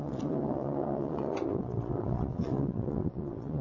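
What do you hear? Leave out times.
Steel square tubing shifted and pressed into alignment, with scattered metal knocks and scrapes.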